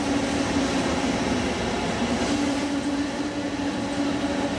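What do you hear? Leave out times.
Electric passenger trains running through a large enclosed station hall: a steady rail rumble with a low hum that drifts slightly up and down in pitch. The trains are a red electric locomotive hauling intercity coaches and a red double-deck regional train.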